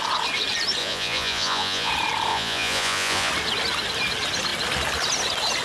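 Riverside ambience: a frog calling in short trills, three times about half a second each, over faint high chirping. There is a brief rushing swell a little past the middle.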